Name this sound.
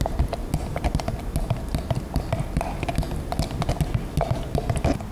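jar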